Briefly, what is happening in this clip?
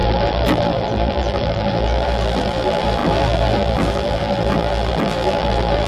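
Small electric gear motor of a miniature DIY concrete mixer, switched on suddenly and running steadily as it turns the drum: a constant hum with irregular light clicks and ticks.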